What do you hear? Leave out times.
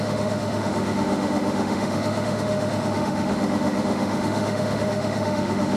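Turbocharged Detroit Diesel 8V71T two-stroke V8 diesel idling steadily.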